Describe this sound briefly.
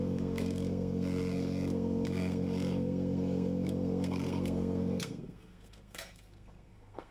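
Vortex-Genie vortex mixer running with a steady hum while a small tube of diluted soil sample is held in its rubber cup to mix.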